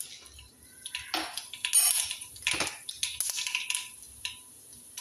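Mustard seeds spluttering in hot coconut oil in a pan: an irregular run of scattered pops and crackles as the seeds burst at the tempering stage.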